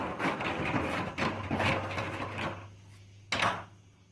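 Handling noise from a handheld camera being moved around: uneven rubbing and rustling, then a sharp knock about three and a half seconds in and a small click near the end.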